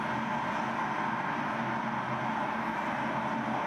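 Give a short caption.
Steady urban background noise: a constant, unchanging din like distant traffic, with a faint low hum underneath.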